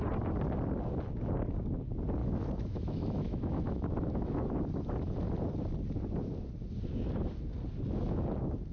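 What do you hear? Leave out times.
Heavy wind buffeting the microphone of a camera moving downhill on skis: a dense, low rumbling noise that swells and drops briefly a few times.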